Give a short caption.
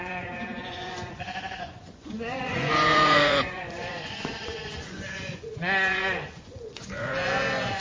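A flock of sheep bleating.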